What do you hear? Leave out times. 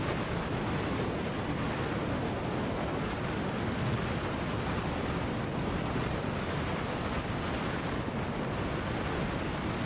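Wind buffeting an action camera's microphone on a scooter riding at about 53 km/h: a loud, steady rushing noise that drowns out the engine.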